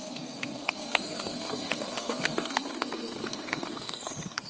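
Radio-controlled model jet's engine whining steadily at a high pitch, then spooling down about four seconds in, its pitch falling steeply as the engine is throttled back or shut off. Scattered sharp clicks are heard throughout.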